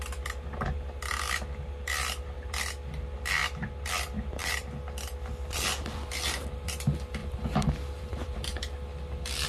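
Ratcheting screwdriver worked back and forth to drive a screw into the plastic chair armrest, giving short rasping ratchet clicks about twice a second.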